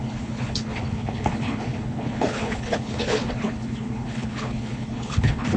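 Foam packing sheet and the fabric of a folding wagon being handled, rustling irregularly, with two dull thumps near the end, the second the loudest.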